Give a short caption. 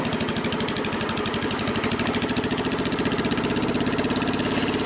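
SS14 garden tractor engine running steadily while the tractor is driven, exhausting through its short upright pipe.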